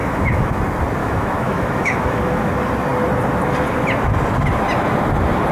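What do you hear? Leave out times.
Half a dozen short, sharp bird calls scattered over a steady hum of city background noise, with a few low thumps on the microphone.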